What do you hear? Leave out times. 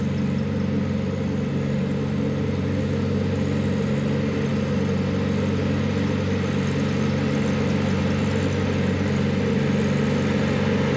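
TYM T264 compact tractor's diesel engine running steadily at about 2,800 rpm to drive a 5-foot finish mower through the PTO at 540, growing louder as the tractor comes closer.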